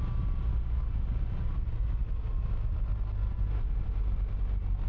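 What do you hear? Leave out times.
BMW R1300GS boxer-twin engine running while riding.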